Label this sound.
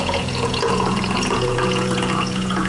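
water and glass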